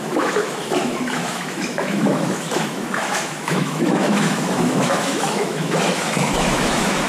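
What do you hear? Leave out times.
Sea water sloshing and lapping irregularly around a sea kayak inside a sea cave.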